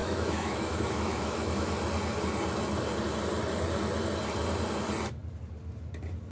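Jeweller's gas torch flame running steadily as it anneals fine sterling silver filigree wire, then shut off abruptly about two-thirds of the way through. A few faint ticks follow.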